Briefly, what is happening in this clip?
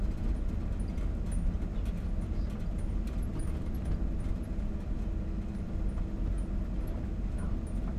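Vehicle engine and tyre noise while driving slowly over a rough, snowy dirt road: a steady low rumble with an engine hum that comes and goes, and occasional knocks and rattles from bumps.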